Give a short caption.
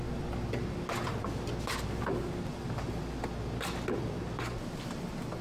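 Metal bench scrapers clacking and scraping on a stainless steel worktable as dough is cut into portions: irregular sharp clacks.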